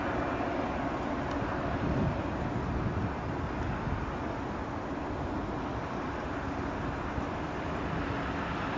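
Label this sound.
traffic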